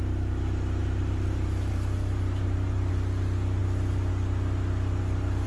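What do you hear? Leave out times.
Food truck's engine idling steadily with a low, even hum.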